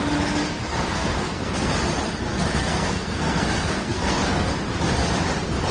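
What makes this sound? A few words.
freight train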